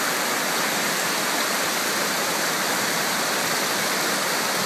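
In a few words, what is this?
river rapid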